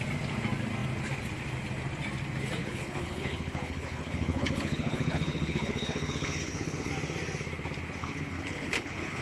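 A motorcycle engine running over street noise, pulsing harder about four and a half seconds in, with background voices. Oil sizzles in a deep-frying kadai, and a metal slotted ladle clicks against the pan a few times.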